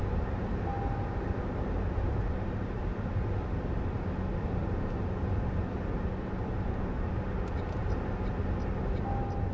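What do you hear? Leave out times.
Steady road and tyre noise with a low rumble from a 2024 Toyota Prius plug-in hybrid driving at highway speed.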